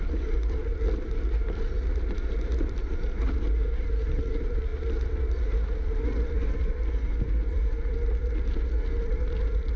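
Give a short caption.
Mountain bike rolling over a dirt trail, with heavy wind rumble on the on-bike camera's microphone and steady tyre noise, plus a few knocks from bumps.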